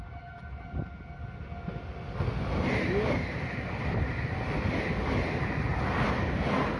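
Meitetsu 2200 series electric train passing close by, its rumble swelling about two and a half seconds in and staying loud, while the level crossing's warning bell rings steadily.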